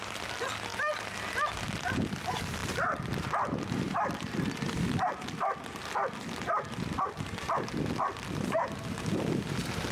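Black German Shepherd barking repeatedly on the leash, about two barks a second, at a decoy holding a bite sleeve: protection-training barking.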